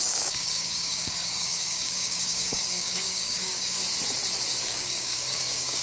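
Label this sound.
insects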